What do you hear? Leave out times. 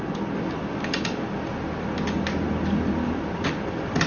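Light, scattered clicks of small parts being handled: a shoulder bolt fitted through a shock absorber's mount on a model truck's metal chassis.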